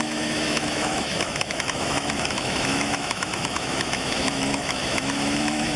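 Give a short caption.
Off-road vehicle engine running under throttle on a dirt road, over a loud rush of wind and road noise.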